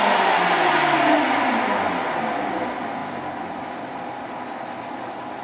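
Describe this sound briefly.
Grizzly G0602 lathe's motor and spindle slowing as the speed knob is turned down from about 850 to about 150 RPM.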